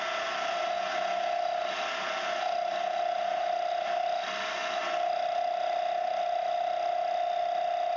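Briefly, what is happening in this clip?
Benchtop metal lathe running steadily, its motor and spinning chuck giving a steady whine while a cutting tool turns down a white plastic rod into bearing roller pins.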